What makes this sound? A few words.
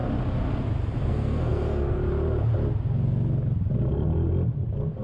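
ATV engine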